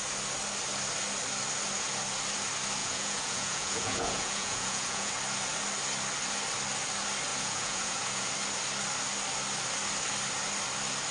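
Fish fillets and artichokes frying in two pans on a gas stove: a steady sizzle over a low steady hum. A single brief knock comes about four seconds in.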